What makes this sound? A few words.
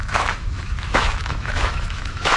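footsteps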